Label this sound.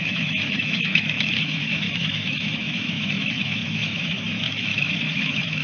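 river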